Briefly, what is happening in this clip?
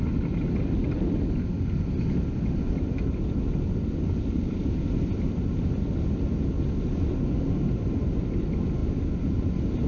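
Dragonfly ultralight aircraft in flight with its engine and propeller running, under a loud, steady rush of wind over an open-air microphone.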